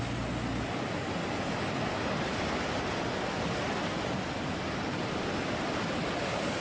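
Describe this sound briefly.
Ocean surf breaking and churning in a harbour inlet, with heavy wind noise on the microphone.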